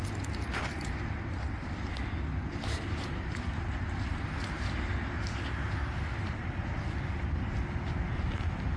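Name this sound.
ambient rumble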